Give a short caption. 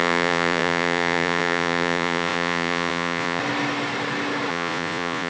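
Diesel engine of a KiHa 40-series railcar idling steadily at the platform, with an even pitched hum.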